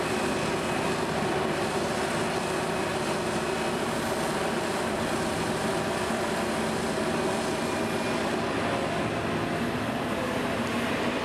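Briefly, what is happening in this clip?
Heavy diesel earthmoving machinery working steadily: a Liebherr 974B hydraulic excavator's engine and hydraulics running under load while it loads articulated dump trucks. A continuous loud drone.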